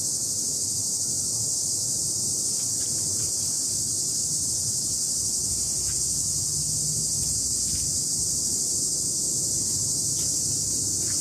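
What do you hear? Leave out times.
Insect chorus droning high-pitched and steady without a break, with a few faint short ticks scattered through it.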